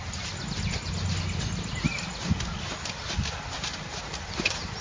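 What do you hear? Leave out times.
Friesian horse trotting under saddle on sand arena footing: quiet, steady hoofbeats. Birds chirp briefly now and then.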